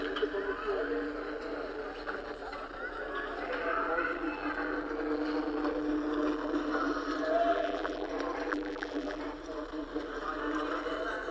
Sendung Radio FSK/Aporee in der Großen Bergstraße. Teil 4 - 1.11.2009
Hamburg, Germany